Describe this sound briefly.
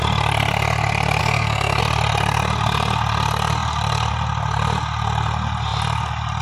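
Swaraj 855 FE tractor's three-cylinder diesel engine running steadily under load while tilling dry soil.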